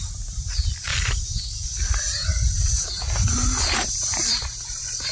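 Wind buffeting the microphone in a steady low rumble, with scattered rustles and clicks as a fabric bag is handled and picked at.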